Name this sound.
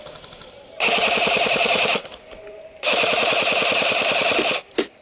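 airsoft gun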